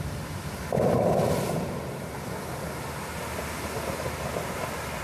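Water from the tall fountain jets falling and splashing back into the pool: a steady rushing, with a sudden louder surge about half a second in that fades away over the next second.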